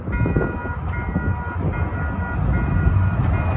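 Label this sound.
crossing bell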